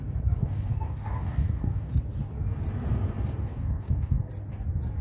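Scissors snipping and a collar band of fabric being handled at a sewing machine table: scattered sharp clicks over a steady low rumble.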